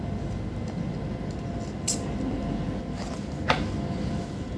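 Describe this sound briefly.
Small clicks and taps from handling a switch-mode power-supply circuit board and soldering iron while desoldering its shorted diodes, over a steady low hum.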